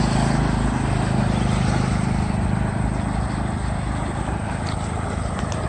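Water rushing steadily out of a concrete culvert pipe and churning into the channel below.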